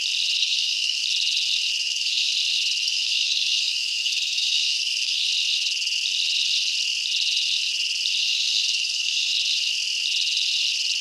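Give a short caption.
Steady chorus of insects.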